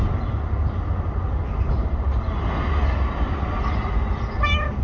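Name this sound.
cat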